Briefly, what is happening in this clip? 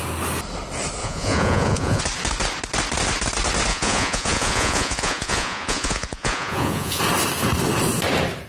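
A chain of matchsticks flaring one after another with a steady hissing crackle.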